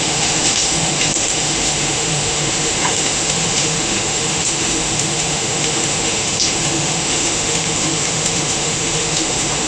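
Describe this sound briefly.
Okra and onions frying in oil in a pan, a steady sizzle, with scattered small clicks of a knife cutting garlic over the pan.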